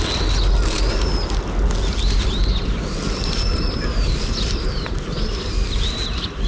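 A bird giving a run of high, arching chirps, about one a second, over a steady low rumble and the soft rustle of a grooming brush stroked through a cat's fur.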